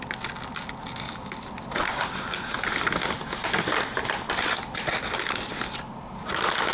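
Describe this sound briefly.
Freezer paper being slowly peeled off a rock.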